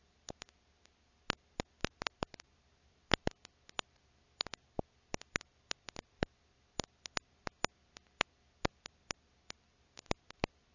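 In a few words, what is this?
film crackle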